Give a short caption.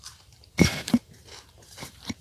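Close-up eating sounds: people chewing and biting pieces of sattu puri, with scattered small mouth clicks and smacks.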